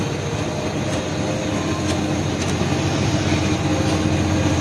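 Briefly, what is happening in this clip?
Steady low background hum, with a few faint scattered clicks of small scissors snipping fur.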